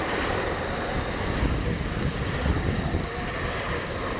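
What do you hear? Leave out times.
Jet engines of a Boeing 737 airliner on final approach with landing gear down, a steady rushing rumble that grows louder as the plane closes in.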